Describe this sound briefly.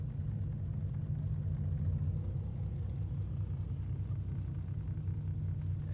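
Steady low rumble of a moving car heard from inside its cabin: engine and tyre noise on a wet, snowy highway.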